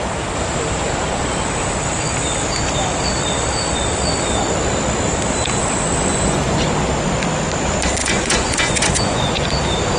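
Outdoor riverside ambience: a steady hiss with a constant high-pitched insect drone. Over it come two runs of short high chirps, about three a second, and a quick flurry of clicks about seven and a half seconds in.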